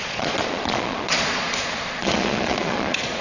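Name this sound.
handclaps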